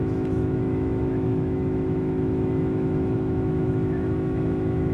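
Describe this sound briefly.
Boeing 747-400's General Electric CF6-80C2 turbofans at climb power after take-off, heard inside the cabin: a steady drone of several held tones over a dense rush of air noise, without change.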